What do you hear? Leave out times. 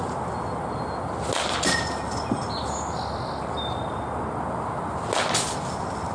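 Baseball bat hitting baseballs.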